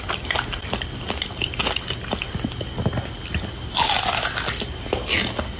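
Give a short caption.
A person biting into and chewing an apple close to the microphone: repeated crunches throughout.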